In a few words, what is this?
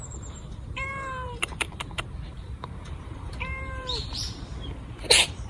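cat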